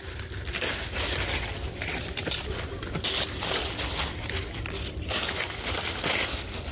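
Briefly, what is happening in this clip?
Dry papaya leaves and a woven plastic sack rustling and crackling as they are handled, in irregular bursts.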